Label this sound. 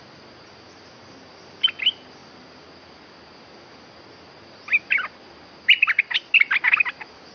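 bulbul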